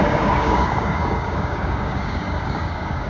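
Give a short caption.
Semi trucks driving past close by, their diesel engines running under load and their tyres rushing on the pavement.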